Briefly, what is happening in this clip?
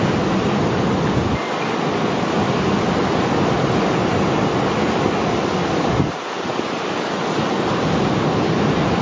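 Mediterranean surf.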